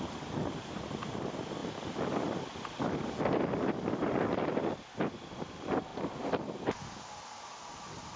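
Wind buffeting the camera microphone in gusts, loudest around the middle and easing off near the end, with a few short knocks in the latter half.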